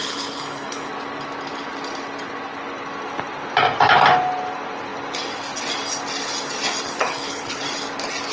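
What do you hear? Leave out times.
Dry split chickpeas (chana dal) poured from a glass bowl into an empty non-stick wok.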